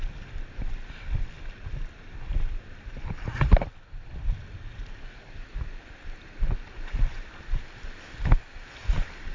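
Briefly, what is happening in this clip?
Shallow sea water sloshing and splashing around a GoPro in its housing as it is carried through the surf.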